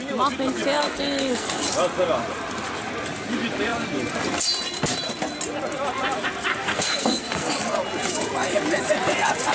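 Armoured full-contact sword fighting: swords striking shields and steel plate armour in irregular metallic clangs and knocks, the sharpest about halfway through. Indistinct voices of a watching crowd chatter throughout.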